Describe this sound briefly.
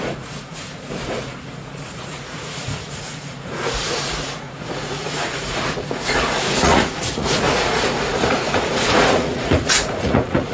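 Irregular rubbing, rustling and soft knocks of a person in a plastic raincoat moving about against an inflated vinyl pool, with a few sharp clicks and a faint steady low hum underneath.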